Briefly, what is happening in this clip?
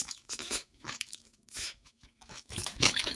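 Close-miked chewing of spicy fried rice with octopus and abalone.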